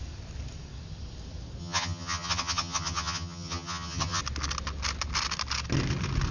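Rubik's Clock being speedsolved: a fast, dense run of small clicks as pins are pushed and dials flicked for about four seconds. It ends about six seconds in with a loud thump as the clock is set down and the hands come down on the Speed Stacks timer to stop it.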